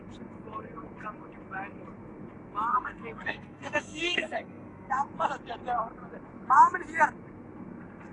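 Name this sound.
speech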